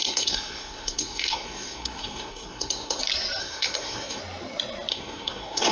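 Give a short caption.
Computer keyboard keys and mouse buttons clicking irregularly in scattered clusters, some clicks sharper and louder than others.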